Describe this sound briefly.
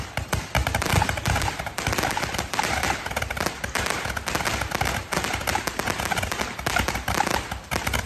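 Handheld firework tube firing a rapid, unbroken stream of shots, each bursting overhead into crackling stars, so that dense popping and crackling go on without a pause.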